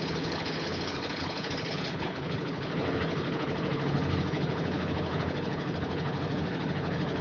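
Concrete mixer with a lift hoist, its engine running steadily and loudly while the lift bucket is worked. A higher hiss stops about two seconds in.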